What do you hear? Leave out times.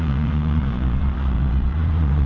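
John Deere 8520 tractor's six-cylinder diesel engine working under load as it pulls a disc cultivator through a field.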